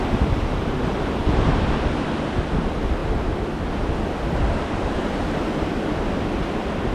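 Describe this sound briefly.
Gulf of Mexico surf breaking and washing up the sand in a steady wash, with wind buffeting the microphone in low rumbling gusts.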